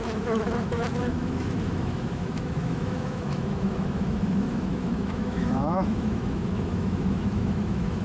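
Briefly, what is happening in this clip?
Honeybees buzzing in a steady hum over an open hive.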